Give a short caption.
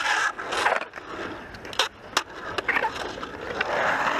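Skateboard wheels rolling and carving on a concrete bowl: a steady rolling noise that swells and fades with the carves, broken by several sharp clacks.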